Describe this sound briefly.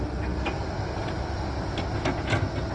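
Heavy diesel engine of construction machinery running steadily, with a few sharp metallic knocks.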